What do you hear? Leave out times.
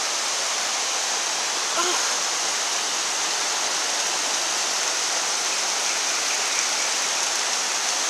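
Waterfall pouring down stepped rock ledges into a rocky stream.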